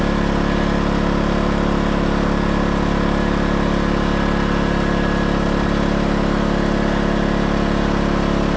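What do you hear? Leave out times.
Erayak 4500PD inverter generator's small engine running steadily on its first start.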